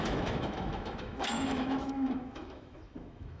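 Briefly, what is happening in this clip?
Holstein dairy cows mooing low during loading into a stock trailer.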